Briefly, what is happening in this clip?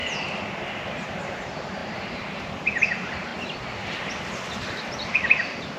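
Birds at a birdbath.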